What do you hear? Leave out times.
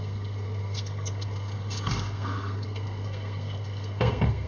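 Water drops falling into aquarium water: a handful of separate sharp drips and small splashes.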